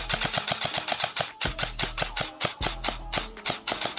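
Airsoft electric gun firing rapid full-auto bursts, a fast even string of sharp clacks of roughly ten or more shots a second with short breaks between bursts.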